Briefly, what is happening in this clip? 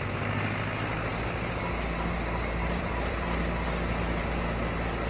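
Vintage Ford tractor engine running steadily under way, heard from the driver's seat.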